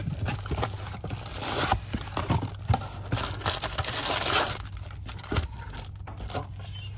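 Rustling and crinkling of cardboard box flaps and plastic wrapping as trading-card packs are handled and pulled out of an opened box. There are small knocks, and the handling is quieter in the last couple of seconds.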